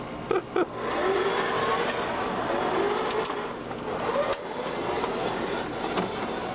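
A toy ride-on car's plastic wheels rolling and rumbling over concrete as it is pushed along, after a couple of short knocks just before a second in.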